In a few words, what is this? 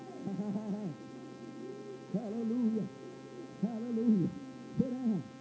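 voice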